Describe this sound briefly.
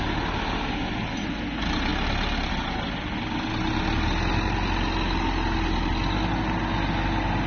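Diesel engines of a Sonalika tractor and a Hyundai crawler excavator running steadily.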